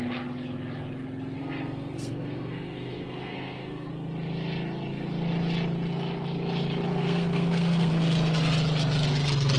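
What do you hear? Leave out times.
Supermarine Spitfire's V12 piston engine in a low display pass.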